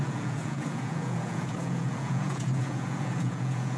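Steady engine and road drone inside the cabin of a moving armoured police vehicle.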